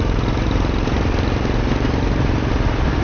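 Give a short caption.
Wind buffeting the microphone over engine and road-traffic noise from a moving vehicle.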